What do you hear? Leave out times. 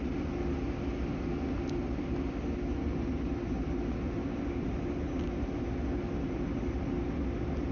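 PHX Sky Train automated people mover, its steady rumble and hum heard from inside the front car.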